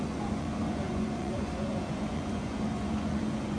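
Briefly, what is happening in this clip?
Steady hum of a Siemens C651 MRT train standing at a platform with its doors open, holding one low tone with no change in pitch, under faint voices.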